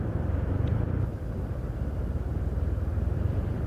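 Steady engine drone and road noise from a vehicle travelling along a paved road, heard from on board.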